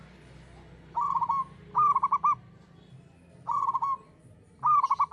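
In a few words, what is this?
zebra dove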